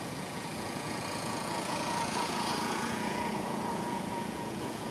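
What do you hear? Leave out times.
An engine running steadily.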